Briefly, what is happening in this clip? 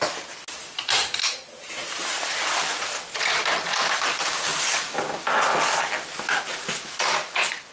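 Scattered knocks, clicks and rustles of a person moving about and handling things, with the snap of a wall light switch being flipped off.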